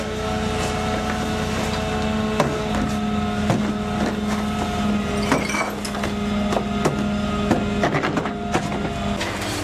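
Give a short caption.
Gasoline-powered GMC C7500 rear-loader garbage truck running its Pak-Mor hydraulic packer through a compaction cycle: a steady engine and hydraulic drone that shifts pitch several times as the blade sweeps and packs.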